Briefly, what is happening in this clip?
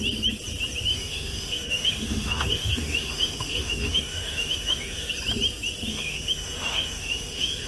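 A steady, fast-pulsing high trill from a night chorus of insects.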